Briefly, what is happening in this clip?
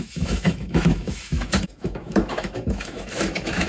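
Cardboard box being torn and pried open by hand: irregular scratching, ripping and knocking of the glued-shut cardboard.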